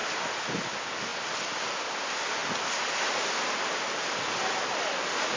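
Rough, wind-whipped surf washing along the shore under a steady rush of wind, with gusts buffeting the microphone now and then.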